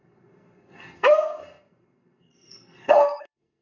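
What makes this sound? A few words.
dog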